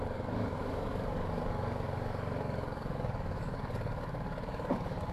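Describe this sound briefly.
Motorcycle engine running at low speed, its pitch rising and falling gently with the throttle, over a low rumble.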